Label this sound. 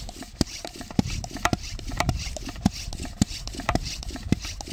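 pressure sprayer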